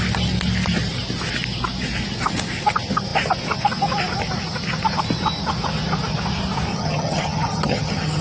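Chickens clucking in short, scattered notes over a steady low hum.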